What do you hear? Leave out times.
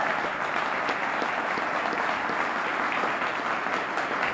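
Audience applauding: many people clapping at once, rising quickly to a steady level.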